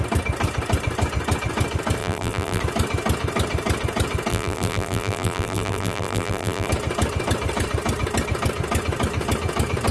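Small inboard engine of a motorized outrigger fishing boat (bangka) running steadily with an even, rapid putter.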